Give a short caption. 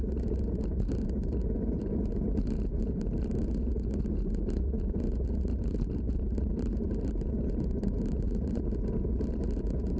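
Evolve Carbon electric skateboard rolling along a paved path: a steady low rumble of the wheels and drive, picked up by a camera mounted on the deck, with a faint steady hum above it.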